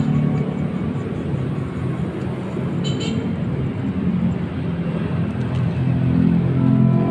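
Steady street traffic noise: engines and tyres of passing cars and motorbikes.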